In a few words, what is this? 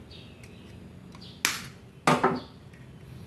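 wire spool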